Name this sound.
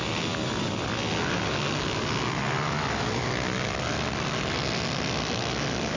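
motorcycle engines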